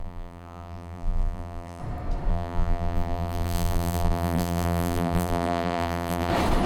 Sound effects > Vehicles
Tram screech 1
Tram screeching near Mariaplan, Gothenburg, recorded with a Zoom H5.
tram, streetcar, traffic, field-recording, street, city